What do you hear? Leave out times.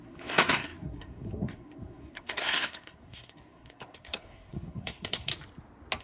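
Socket ratchet clicking in short runs as wheel nuts are tightened.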